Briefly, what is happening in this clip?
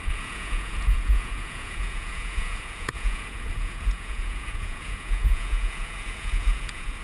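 Downhill mountain bike riding a rough, rocky dirt trail: wind buffeting the microphone over the rumble of knobby tyres on dirt and stones, with frequent low thumps and a few sharp knocks and rattles as the bike hits bumps.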